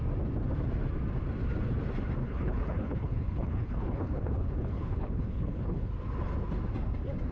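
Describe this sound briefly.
A motor scooter ride heard from a helmet-mounted camera: a steady, loud low rumble of engine, road and wind noise on the microphone, unchanging throughout.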